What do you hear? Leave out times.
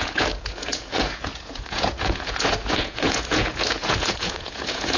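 Glossy slime loaded with foam beads and fruit-slice charms being pressed, poked and kneaded by hand: a dense run of small sticky pops, clicks and crackles.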